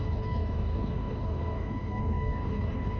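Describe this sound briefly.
Helicopter engine and rotor noise heard from inside the cabin.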